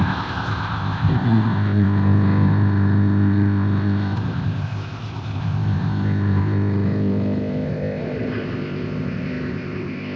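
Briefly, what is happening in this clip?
Toro Recycler walk-behind lawn mower's engine running steadily while mowing.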